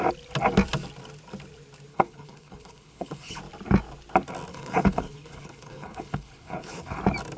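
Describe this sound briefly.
Irregular knocks and clatter against a plastic fishing kayak's hull and gear while a hooked fish is fought to the boat.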